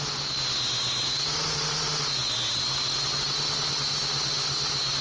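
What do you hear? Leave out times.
A camera drone's motors and propellers whirring loudly, close to the microphone: a steady high whine over a low hum.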